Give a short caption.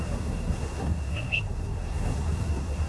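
Steady wind on the microphone and water rushing past the hull of a moving boat, over a constant low engine drone.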